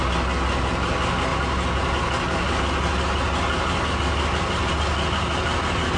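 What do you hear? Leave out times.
Mainline diesel locomotive's engine running steadily as it pulls slowly away from the platform with a train of coaches.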